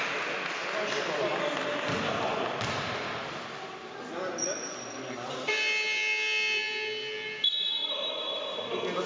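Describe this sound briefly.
Indoor basketball game play in a gym hall: a basketball bouncing on the court, sneakers squeaking, and players calling out.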